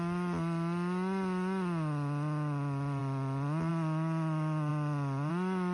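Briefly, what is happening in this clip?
Echo CS-2511T top-handle two-stroke chainsaw, with a muffler mod and advanced timing, running at full throttle while cutting through a dry birch round with a 3/8-pitch chain on a 12-inch bar.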